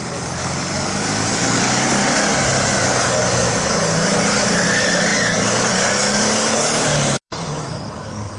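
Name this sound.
car engine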